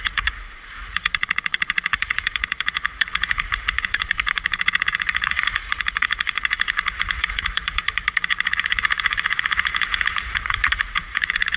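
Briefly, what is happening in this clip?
Alpine skis running and scraping over hard-packed snow.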